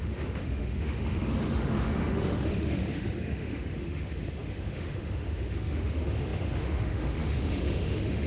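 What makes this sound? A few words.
freight train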